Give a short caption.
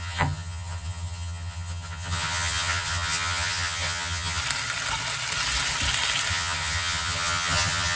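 Beef and seaweed sizzling in sesame oil in a non-stick pan, stir-fried with a wooden spatula.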